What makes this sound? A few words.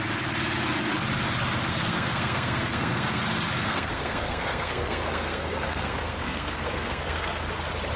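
water pump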